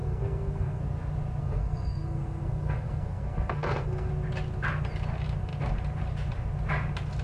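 Scattered knocks and clicks of kitchen handling over a steady low hum, with a few short tones.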